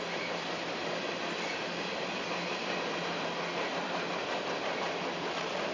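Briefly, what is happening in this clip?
Freight train of tank cars rolling past, a steady loud rumble of steel wheels on rail, with stretches of rapid clickety-clack as the wheels cross rail joints.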